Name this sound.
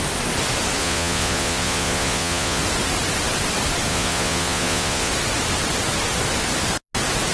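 TV static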